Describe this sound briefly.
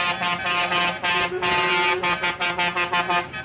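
Truck air horns sounding from passing trucks, several at once, in long held notes and short blasts. Loud throughout.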